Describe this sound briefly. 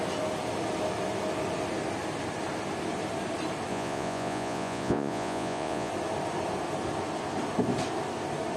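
Steady machinery drone of a sawmill running, with a few sharp knocks, about three, as heavy timber slabs are shifted and stacked.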